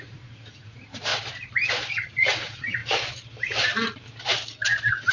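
A straw broom sweeping dry dirt in regular strokes, about three every two seconds, starting about a second in. Birds call between the strokes, more busily near the end.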